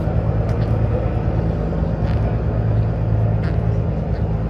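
An engine idling with a steady low hum, with a few faint clicks over it.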